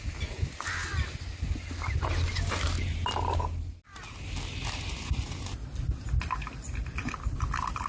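A glass mug handled and set down on a rough stone, with light knocks and clinks, over a low rumble with faint bird calls. The sound drops out briefly about four seconds in.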